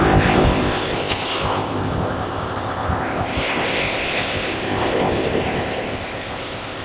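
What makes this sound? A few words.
ocean waves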